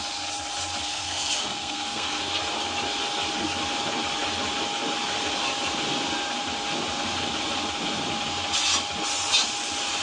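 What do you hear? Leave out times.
Pressure washer jet hitting steel brake drums, rotors and steering knuckles: a steady spraying hiss with water spattering off the metal.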